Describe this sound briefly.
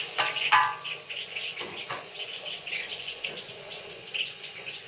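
Steady hiss of a kitchen tap running into a stainless steel sink, mixed with fritters sizzling in oil in a wok.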